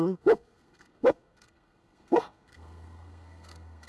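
A French bulldog puppy barking: three short, sharp barks about a second apart. A faint low steady hum sets in near the end.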